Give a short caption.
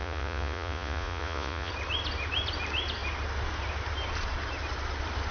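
Steady rush of flowing stream water over a low rumble.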